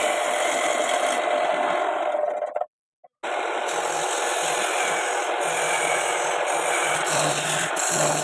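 Wood lathe spinning a workpiece while a hand-held turning tool made from an old sickle blade scrapes into the wood, a steady loud rasping hiss. The sound cuts out completely for about half a second about two and a half seconds in, then resumes.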